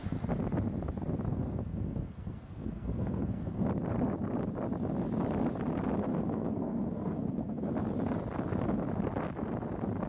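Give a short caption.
Wind buffeting the microphone in a loud, ragged low rumble, over the wash of small surf breaking on the shore.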